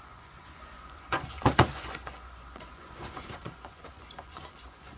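Small clicks and knocks of hand work with a screwdriver on a plastic knife sheath screwed to a hat's bill, the loudest a quick pair of knocks about one and a half seconds in, then lighter scattered clicks.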